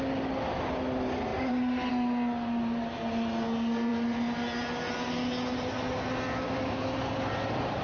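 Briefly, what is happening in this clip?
Steady noise of busy multi-lane freeway traffic.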